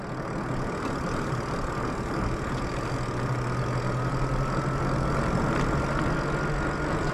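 Lyric Graffiti electric bike riding along, its motor giving a low hum and a faint whine that climbs slowly in pitch as the bike gathers speed, under a steady rush of wind and tyre noise. The whine stops shortly before the end.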